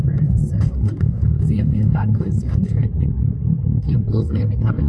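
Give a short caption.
Mitsubishi Lancer Evolution VIII's turbocharged four-cylinder engine idling steadily, heard from inside the cabin, with quiet talking over it.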